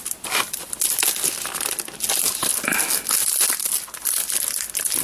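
Clear plastic shrink-wrap on a Blu-ray case crinkling as fingers pick at it and peel it off, an irregular run of sharp crackles.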